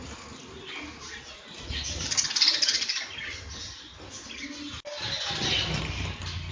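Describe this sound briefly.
Many small caged songbirds chirping and twittering over one another, with wing flutters and light clicks among them.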